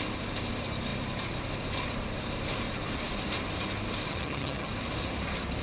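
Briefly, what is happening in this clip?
Packaging-line machinery running with a steady mechanical din.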